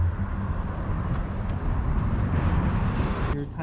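Loud, steady low rumble with hiss of outdoor noise, which stops abruptly about three and a half seconds in, where a voice begins.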